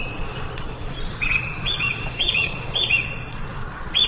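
A bird calling, short high chirps in quick pairs about twice a second, stopping briefly and starting again near the end, over a steady low outdoor background hum.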